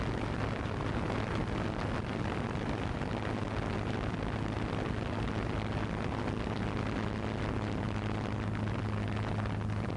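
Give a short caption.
F550 hexacopter's six motors and propellers running steadily in flight, a constant low hum, with wind rushing over the onboard microphone.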